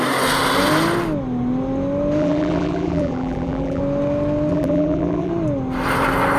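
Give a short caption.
Nissan GT-R twin-turbo V6 and Porsche 911 Turbo S twin-turbo flat-six accelerating flat out from a standing start. Engine pitch climbs and drops back at each upshift, the climbs growing longer through the higher gears.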